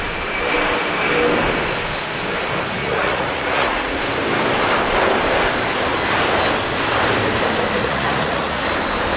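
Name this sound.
jet airliner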